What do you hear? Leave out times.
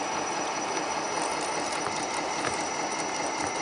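Electric RC truck's brushed motors and gearboxes running with a thin steady whine, its rubber tracks grinding and clattering over ice.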